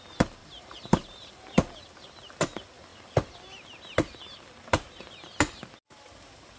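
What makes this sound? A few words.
tool striking wood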